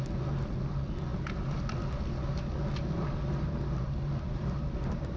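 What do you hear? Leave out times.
Loud, steady wind rush on the microphone of a camera mounted on a road bike riding at speed in a race pack, with a constant low rumble underneath.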